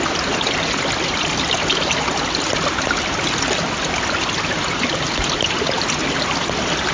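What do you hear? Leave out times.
Shallow water flowing in a thin sheet over ice, a faint steady trickling rush with a few small ticks scattered through it.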